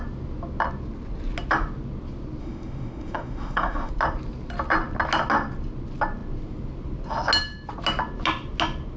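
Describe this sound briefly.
Metal fork clinking and scraping against a ceramic plate while mashing baked sweet potato. The clinks are irregular and come now singly, now in quick clusters of several.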